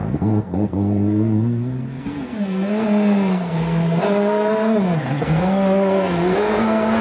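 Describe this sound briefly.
Rally cars driven flat out on gravel stages, among them a Mitsubishi Lancer Evo IX. The engine pitch climbs and falls over and over as they shift gears and lift for corners, with brief dips as cars pass.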